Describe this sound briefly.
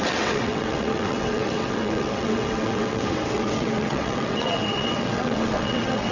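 Steady hum of running packaging machinery with a constant low drone.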